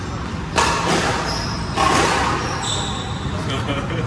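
Squash rally: two sharp smacks of the ball, about a second apart, echoing around the enclosed court, with short high squeaks of shoes on the wooden floor.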